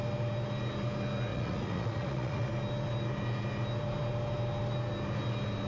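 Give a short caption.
A helicopter running, a steady drone with a few constant high whines over it.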